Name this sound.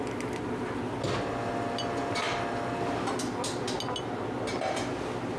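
ice cream scoop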